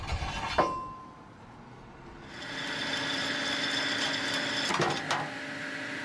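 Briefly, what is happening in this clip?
Firewood processor at work, cutting and handling logs. A few knocks.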